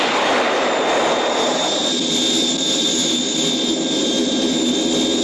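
A loud, steady engine roar with an even, high whine over it; a lower engine hum joins about one and a half seconds in.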